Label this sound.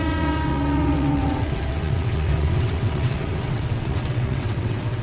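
train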